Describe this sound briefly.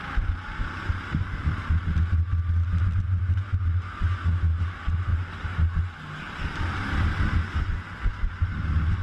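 Rental go-kart running at speed as heard from onboard: a rough low rumble with uneven thumping, and a faint engine note that rises and falls through the corners.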